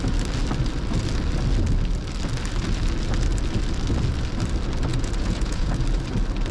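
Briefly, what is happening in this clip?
Heavy rain falling on a moving car's windshield and body, heard from inside the cabin, over steady tyre noise on a wet road.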